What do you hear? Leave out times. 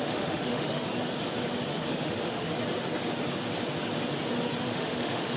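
Loaded freight train wagons rolling past at speed: a steady rush and rumble of wheels on rail.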